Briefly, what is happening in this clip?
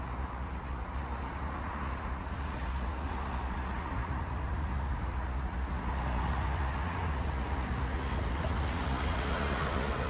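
Road traffic on a city street: a steady rumble of cars.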